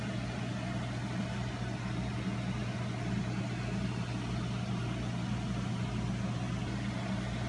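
A steady low hum over faint even background noise, unchanging throughout.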